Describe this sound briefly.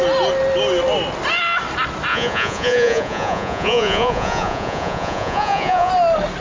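Voices of a small outdoor group talking and calling out, not clear enough to make out words, some of them drawn-out calls.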